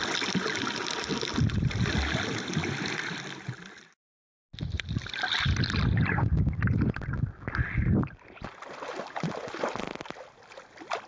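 Water gurgling and sloshing around a camera held underwater in shallow sea, in uneven bursts, with a sharp splash as it breaks the surface near the end.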